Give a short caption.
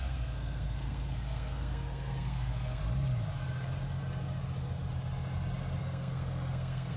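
Off-road 4x4's engine running at low revs as it crawls along the trail, with about seven short throttle blips, each a quick rise and fall in pitch.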